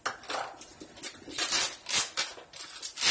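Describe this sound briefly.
Plastic wrap and packing tape crinkling, crackling and tearing as a heavily taped package is cut open with scissors and the plastic pulled apart.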